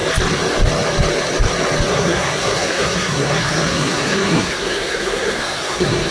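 Vertical milling machine running, its end mill taking a side pass of about 20 thousandths in a slot as the table feeds the work across: a steady machine noise with a faint whine, broken by a few short low thumps.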